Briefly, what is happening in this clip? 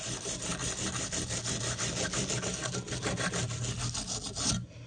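Wire brush scrubbing a rusty, wet steel knife's blade, guard and pommel in rapid back-and-forth strokes, in spells broken by short pauses.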